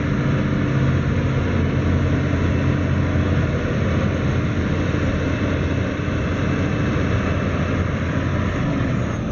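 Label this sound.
tractor engine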